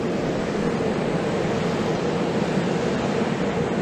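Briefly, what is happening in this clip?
Aircraft turbine running steadily on the ground: a constant rush with a steady hum underneath and no change in pitch.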